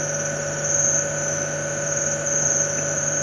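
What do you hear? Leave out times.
A steady electrical hum under a high, wavering chorus of night insects.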